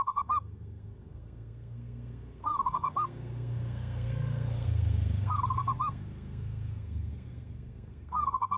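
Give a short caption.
Zebra dove (perkutut) cooing.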